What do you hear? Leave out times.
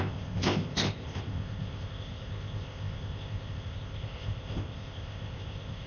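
Semi truck's diesel engine idling with a steady low hum. Several sharp knocks cut through it.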